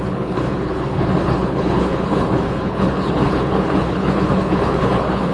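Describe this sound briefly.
Steady road noise inside a moving Mercedes-Benz car's cabin at highway speed: engine hum mixed with tyre and wind noise.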